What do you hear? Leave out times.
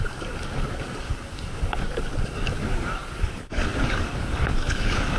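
Paddle strokes swishing and splashing in the water beside a homemade PVC pontoon kayak, the sound swelling and fading with each stroke, with a few short sharp knocks.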